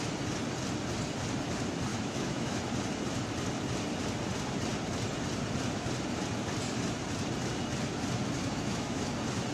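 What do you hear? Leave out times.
Warp knitting machine running at speed, knitting plastic balcony netting: a steady, very fast, even mechanical clatter with a hiss.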